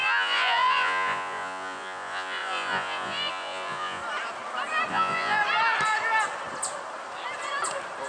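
Geese honking, several birds calling over one another in repeated bouts of short arched honks, loudest in the first second and a half.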